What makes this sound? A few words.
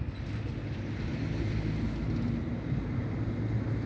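traffic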